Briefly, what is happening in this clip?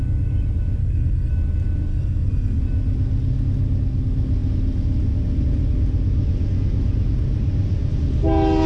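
Diesel freight locomotive's multi-chime air horn sounding the grade-crossing signal (long, long, short, long) as the train approaches, over a steady low rumble of engines and wheels on rail.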